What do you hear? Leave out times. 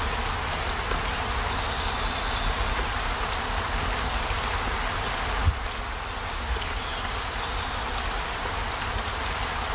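Steady rain falling on a camper van's roof and windows, with a low rumble underneath.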